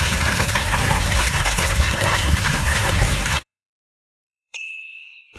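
Seawater washing and splashing over rocks close to the microphone, loud and continuous, cut off abruptly about three seconds in. After a moment of dead silence, a single bright ding rings out and fades within a second.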